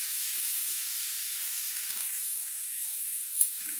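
Ivy gourd (tindora) and onion stir-fry sizzling steadily in a frying pan, with one light knock about three and a half seconds in.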